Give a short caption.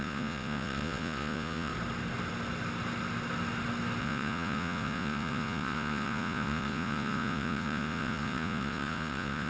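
Jet ski engine running under way while towing an inflatable ring.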